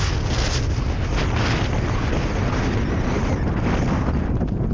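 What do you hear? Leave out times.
Thoroughbred horse galloping cross-country, heard from a helmet camera with heavy wind rumbling on the microphone.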